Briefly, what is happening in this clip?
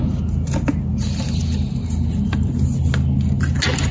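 Small metal clicks, taps and scraping as a hand tool works at the brake band springs and linkage inside an Allis-Chalmers 175 tractor's rear brake drum.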